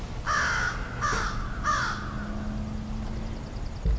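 A crow cawing faintly three times in quick succession, each caw short and falling slightly in pitch.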